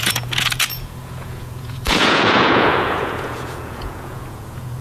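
Marlin 1894 lever-action rifle in .44 Magnum: a quick run of metallic clicks as the lever is worked to chamber a round, then about a second later a single loud shot with a long echo dying away.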